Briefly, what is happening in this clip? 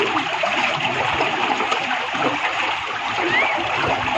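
Steady rush and trickle of water in a concrete channel, with light splashing from a person wading chest-deep through it.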